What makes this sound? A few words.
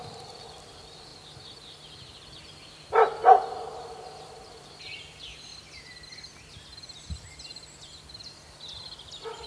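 barking animal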